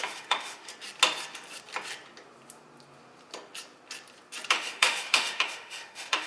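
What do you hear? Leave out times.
Hand ratchet clicking in short bursts, with clinks of metal tools, as the bolt holding the brake cable is run in and tightened.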